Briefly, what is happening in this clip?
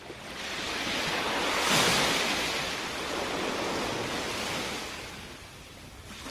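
Ocean waves washing onto a shore.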